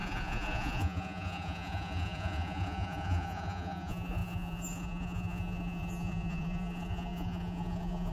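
Motorhome engine running at low speed as the vehicle pulls slowly forward. Its note changes about a second in, and again about four seconds in.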